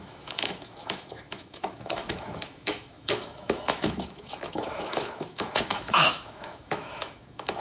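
A cat playing around fabric chairs, with scattered rustles, scratches and small knocks and one louder short sound about six seconds in.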